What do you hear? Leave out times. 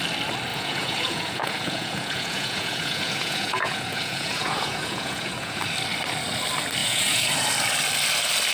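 A few short sharp taps over a faint background.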